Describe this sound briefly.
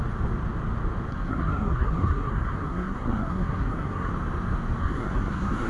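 Riding a motorcycle on a wet road: a steady rumble of engine and wind on the microphone.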